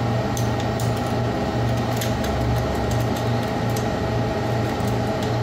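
Light clicks and taps of copper busbar plates and nuts being handled on LiFePO4 cell terminals, scattered and irregular, over a steady low hum.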